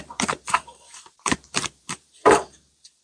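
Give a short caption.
About six sharp clicks and taps at irregular intervals.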